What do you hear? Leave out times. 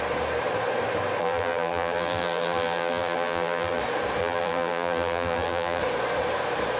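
Hot oil in a wok bubbling and sizzling steadily as cornstarch-coated shiitake mushroom strips deep-fry, with scattered small crackles.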